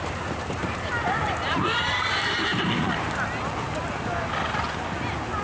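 A horse whinnying once, about one and a half seconds in: one loud call of just over a second with a wavering pitch.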